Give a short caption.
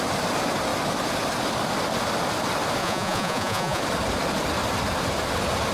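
Muddy floodwater rushing steadily down a riverbed swollen by heavy rain.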